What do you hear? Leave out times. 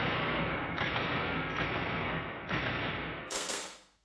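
WE G-Force G19 gas blowback airsoft pistol firing repeatedly, each shot a sharp crack with the slide cycling.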